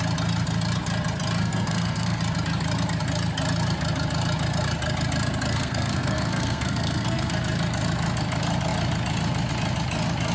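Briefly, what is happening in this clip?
Perkins 4.108 four-cylinder diesel running at idle just after a cold start.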